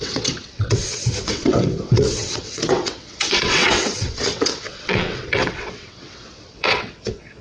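Tarot cards being gathered up off a wooden table: a run of papery slides, rustles and light taps, with a couple of sharper clicks near the end.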